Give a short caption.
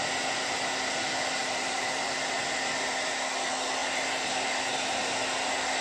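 Handheld hair dryer blowing: a loud, steady rush of air over a low motor hum.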